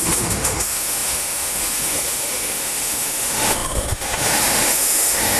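Machinery running steadily with a constant high hiss, and a short, sharp burst about four seconds in.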